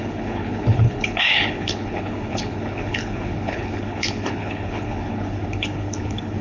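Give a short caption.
Close mouth sounds of a person eating: scattered crunches and chewing of crisp-cooked vegetables.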